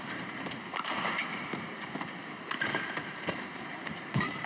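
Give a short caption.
Badminton rackets striking a shuttlecock in a rally.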